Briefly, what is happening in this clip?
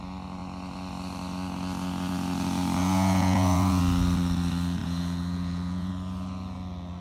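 Radio-controlled Junkers Ju 87 Stuka model plane droning overhead with its propeller. It makes two low passes.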